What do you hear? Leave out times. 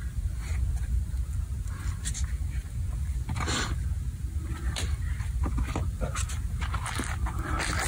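Scattered faint scuffs, taps and scrapes of hands and climbing shoes on sandstone as a climber moves up a boulder problem, over a low steady background rumble.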